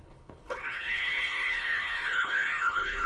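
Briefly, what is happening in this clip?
Domestic cat giving long, drawn-out meows.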